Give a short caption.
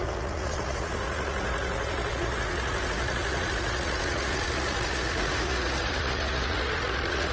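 Komatsu D31P crawler bulldozer's diesel engine running steadily, a low even drone.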